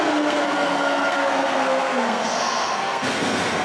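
Large arena crowd cheering, with many voices holding a long chanted note that drifts slowly down in pitch.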